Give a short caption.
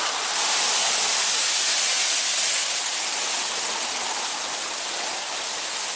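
Small waterfall pouring down a rock face into a pool: a steady, even rush of falling water, running full with snowmelt.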